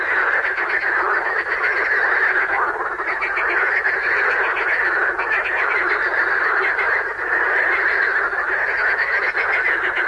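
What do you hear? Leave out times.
Marsh frogs (grenouille rieuse, Pelophylax ridibundus) calling in a loud, continuous chorus, their laughing call cascades overlapping without a break.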